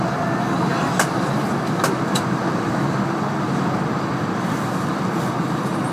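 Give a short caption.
Steady running noise of an E2-series Shinkansen heard inside the passenger car.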